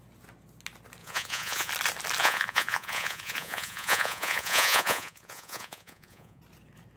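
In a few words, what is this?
card pack wrapper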